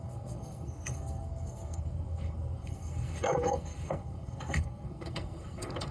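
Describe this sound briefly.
Hand handling of the removed oil filter adapter and its threaded center tube: light clicks and clinks of hard parts.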